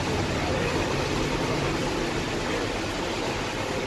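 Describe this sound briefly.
Steady airport arrival-hall background noise.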